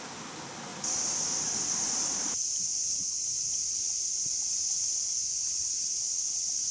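Bear cicada (kumazemi, Cryptotympana facialis) singing: a loud, steady, high buzz that comes in about a second in. A soft hiss of noise underneath drops away about two and a half seconds in.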